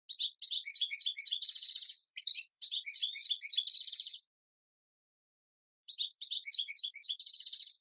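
European goldfinch singing: rapid chirping notes broken by buzzy held trills. It comes in two long phrases with a pause of about a second and a half between them.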